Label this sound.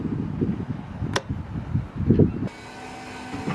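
alarm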